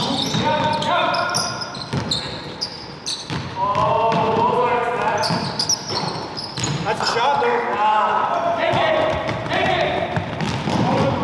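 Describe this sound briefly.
Indoor basketball game sounds: a basketball bouncing on the hardwood court in repeated sharp knocks, with short high-pitched sneaker squeaks and players' voices calling out.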